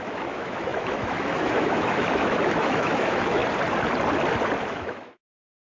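Running stream water: a steady rush with a fine bubbling texture that fades in, holds, and fades out to silence about five seconds in.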